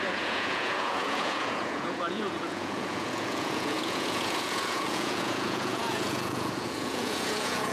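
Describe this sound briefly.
Road traffic passing.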